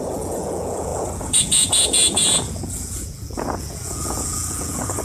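Motorcycle riding along with wind buffeting the phone's microphone. About one and a half seconds in, a rapid run of high-pitched pulses lasts about a second.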